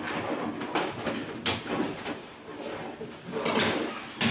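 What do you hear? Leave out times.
Irregular knocks, clicks and clatter of a large flat-screen TV being handled and fitted into place.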